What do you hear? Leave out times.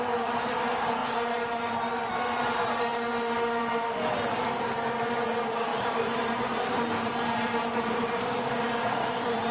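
Massed vuvuzelas blown by a stadium crowd, a loud, steady drone held on one low pitch with its overtones, over the general noise of the crowd.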